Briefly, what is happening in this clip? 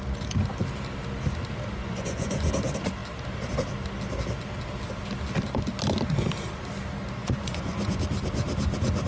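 Paper being coloured in with quick back-and-forth scratchy strokes of a red colouring pencil, fairly faint.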